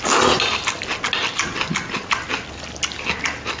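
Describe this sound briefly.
A man slurping noodles in loud pulls.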